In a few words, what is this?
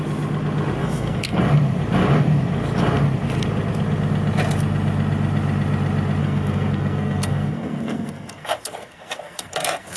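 diesel engine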